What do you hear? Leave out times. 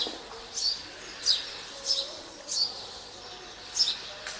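A small bird chirping over and over.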